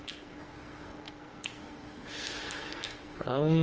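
Scattered soft computer keyboard key presses, a few single taps and then a quick cluster, over a faint steady hum. Near the end a man starts a drawn-out hesitant 'ehh', held at one pitch.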